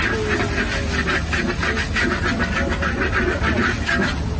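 Metal wok spatula scraping and tapping across a steel wok in quick, uneven strokes as an egg is scrambled, over a steady sizzling hiss. A sharper knock of the spatula on the wok comes near the end.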